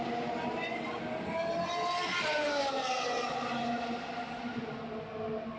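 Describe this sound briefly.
Formula 1 car engines running at speed on the circuit. Their pitch rises and falls as the cars pass.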